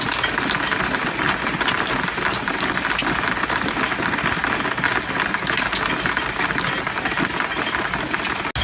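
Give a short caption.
Heavy rain splashing on a flat wet surface, with many sharp individual drop impacts.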